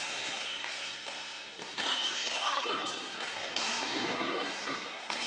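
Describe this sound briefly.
Badminton rally in a gym hall: a series of sharp racket strikes on the shuttlecock and thuds of footfalls, with short high squeaks of shoes on the court floor.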